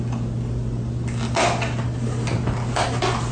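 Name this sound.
handling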